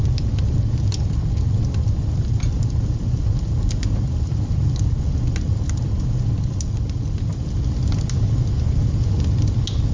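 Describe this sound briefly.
Wood fire burning in a fireplace: a steady low rumble with frequent sharp crackles, pops and spits from the burning logs.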